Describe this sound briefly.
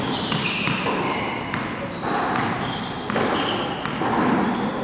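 Tennis in an indoor hall.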